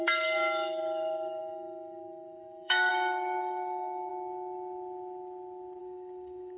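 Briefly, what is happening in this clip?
Two small church bells, tuned E4 and F♯4 and cast by Daciano Colbachini in 1922, swinging and ringing together in quick strokes.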